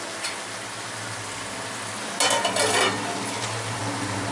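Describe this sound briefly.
Chicken curry sizzling in the pan.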